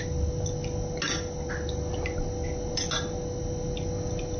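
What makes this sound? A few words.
spoon and saucepan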